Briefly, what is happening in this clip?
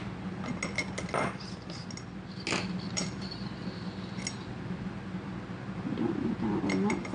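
Makeup brushes and other small hard items being rummaged through, picked up and set down.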